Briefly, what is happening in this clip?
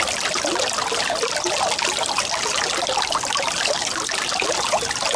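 A brook babbling: water trickling and gurgling steadily, with many quick little gurgles.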